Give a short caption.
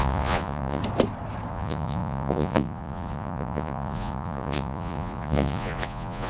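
Folding camp cot being assembled: its metal poles and frame knock and click into place at irregular intervals, over rustling of the fabric bed and dry grass.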